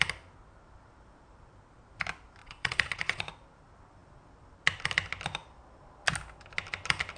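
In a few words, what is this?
mechanical keyboard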